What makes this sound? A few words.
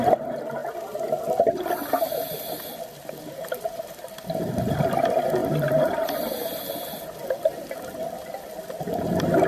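scuba regulator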